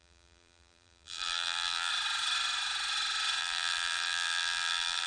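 A small green stone held against the spinning diamond disc of an Ameritool 8-inch lapidary grinder, grinding loudly and steadily under water coolant. The high-pitched grinding starts abruptly about a second in as the stone meets the disc.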